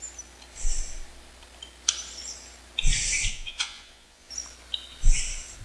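Computer keyboard keys being typed in several short bursts of clicks.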